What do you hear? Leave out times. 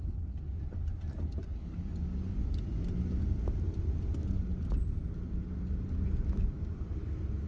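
Steady low rumble of a car's engine and tyres on the road, heard from inside the cabin while driving slowly through town.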